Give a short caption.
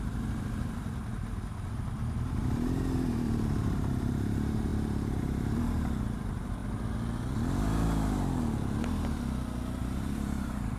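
BMW R1200GS flat-twin engine running at low speed while the bike is ridden slowly and pulled in to park, the revs rising and falling a few times. A single sharp click late on.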